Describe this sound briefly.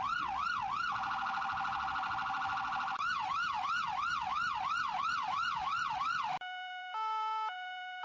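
A run of US emergency-vehicle sirens (police, ambulance, fire truck), one after another with short breaks.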